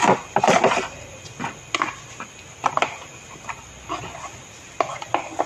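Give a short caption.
Metal spoon scraping and tapping against the inside of a steel mixer jar as thick whipped cream mixture is scraped out into a plastic container: soft, irregular clicks and scrapes.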